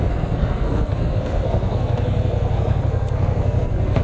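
Yamaha MT-07's 689 cc parallel-twin engine running at low, steady revs while riding, a fast even pulsing exhaust note, with a couple of faint clicks near the end.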